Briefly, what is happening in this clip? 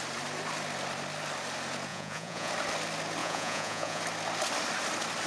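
Toyota Land Cruiser's engine pulling the 4x4 slowly through mud, its revs rising and falling, over a steady hiss.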